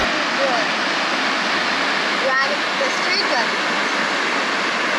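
Steady rush of water from small waterfalls spilling into a rock pool.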